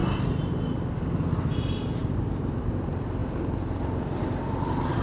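Steady low rumble of a scooter riding slowly in traffic: its engine running with wind noise on the microphone. A short faint high tone sounds about one and a half seconds in.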